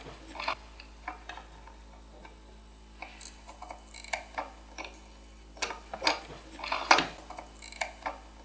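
Small, irregular clicks and ticks while resistor leads are soldered onto a small circuit board, as the solder wire and soldering iron tip work against the leads and board.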